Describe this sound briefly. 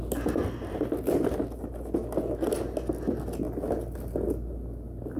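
Fingers scratching, picking and tapping at the edges of a cardboard toy box while trying to get it open: irregular scrapes, clicks and rustles.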